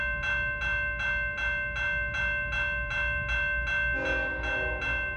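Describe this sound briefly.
Railroad grade-crossing bell ringing steadily in rapid, evenly spaced strokes, warning of an approaching train.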